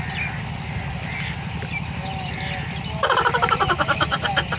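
Rural outdoor ambience: a steady low rumble with faint bird chirps. About two and a half seconds in, a loud rapid rattle of about ten pulses a second fades away over a second and a half.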